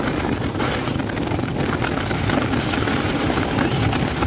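Kawasaki sport bike running steadily at riding speed, engine and wind noise on the microphone blending into one even rush.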